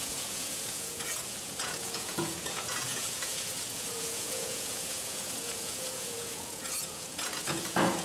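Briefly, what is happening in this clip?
Garlic fried rice sizzling on a steel teppanyaki griddle while two metal spatulas scrape and clack against the plate, spreading and chopping the rice.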